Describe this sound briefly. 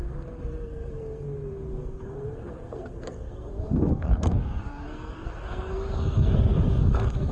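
Onewheel V1 hub motor whining, a single tone that dips and rises with the board's speed, over the rumble of its Hoosier go-kart tyre rolling on pavement and wind on the microphone.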